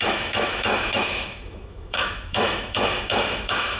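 Hammer tapping a needle-roller bearing cup down into the yoke of a Hardy Spicer universal joint, metal on metal. There is a run of four quick, even taps at about three a second, a pause of about a second, then six more.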